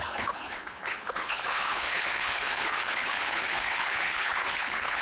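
Studio audience applauding, dipping briefly just before a second in and then swelling back to a full, steady applause.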